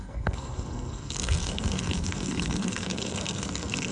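A jet of water from a hose spraying hard onto the boat's deck to wash it down, starting about a second in as a steady hiss with spattering.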